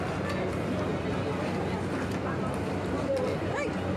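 Indistinct chatter of shoppers over a steady low hum, with a few faint clicks of clothes hangers as garments are pushed along a rack. A woman's voice speaks near the end.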